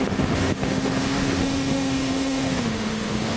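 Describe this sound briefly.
3DR Solo quadcopter's motors and propellers, heard from its own onboard camera.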